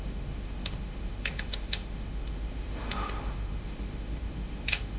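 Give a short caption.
Hard plastic parts of a 1:18-scale Joy Toy action figure and its shield clicking as the shield grip is pressed into the figure's hand: a scattering of sharp clicks.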